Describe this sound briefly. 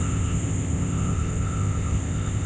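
Steady high-pitched drone of night insects, with a fainter intermittent trill, over a low rumble of background noise.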